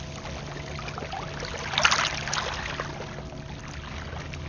Costabela, Rijeka, sea-boat
Sea, boat approaching ..
recording setup: M/S (Sony stereo condenser via Sony MD @ 44100KHz 16Bit
Rijeka, Croatia, 22 April 2002